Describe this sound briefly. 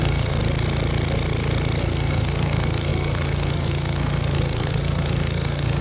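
Two-stage gas snow blower running steadily, its single-cylinder engine and auger working through snow.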